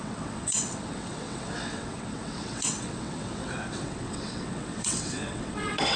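Kitchen scissors snipping through slices of cooked beef on a plate, three sharp snips a second or two apart, followed by a short clink near the end.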